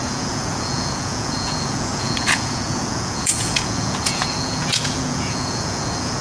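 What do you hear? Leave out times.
Sharp clicks and clacks of a pistol being drawn and reloaded.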